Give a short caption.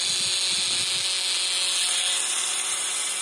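Small electric motors of a toy borewell drilling rig running steadily, spinning drill rods down into wet mud.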